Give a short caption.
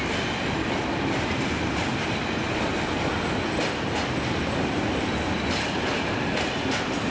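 Long freight train of covered bogie hopper wagons rolling past at a steady speed, its wheels clicking over rail joints in a continuous rumble.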